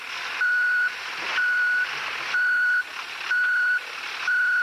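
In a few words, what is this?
backup alarm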